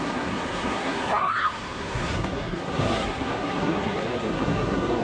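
Fast water rushing and splashing close over a waterproof camera sliding down a natural rock water slide at a waterfall, a steady loud wash. One short rising squeal cuts through it about a second in.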